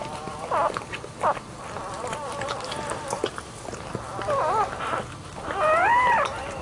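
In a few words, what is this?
puppy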